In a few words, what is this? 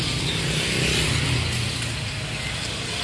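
road traffic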